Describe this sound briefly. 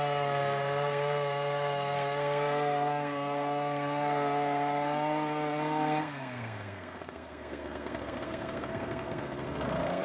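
Two-stroke chainsaw cutting firewood, held at full throttle.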